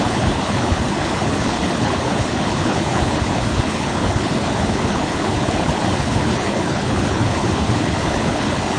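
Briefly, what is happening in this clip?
Steady rush of fast-flowing floodwater in a swollen river.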